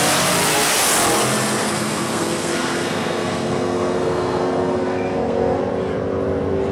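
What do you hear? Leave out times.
Two drag-race cars launching side by side at full throttle and running down the strip.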